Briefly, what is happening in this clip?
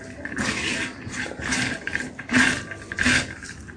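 Hand mixing chopped okra with salt in a clay dish.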